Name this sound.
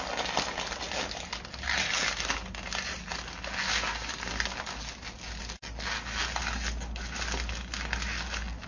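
snack bag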